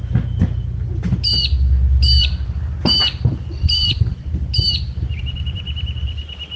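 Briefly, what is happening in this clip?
Birds calling.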